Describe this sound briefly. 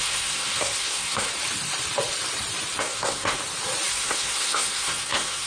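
Minced beef sizzling as it fries in butter and oil in a nonstick pan, stirred with a wooden spatula. A steady hiss runs through it, with scattered sharp ticks.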